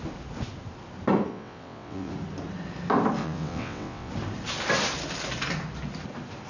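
Household items being handled and put away in kitchen cupboards: two sharp knocks, about one second and three seconds in, and a longer handling noise around five seconds in.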